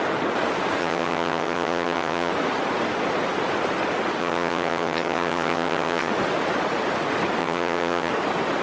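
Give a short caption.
Shallow, rocky mountain creek rushing steadily over stones, loud and close.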